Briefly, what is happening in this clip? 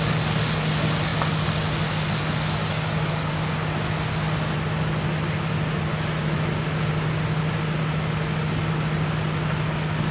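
Fire apparatus engines running steadily at a working fire, a constant low drone over a steady hiss.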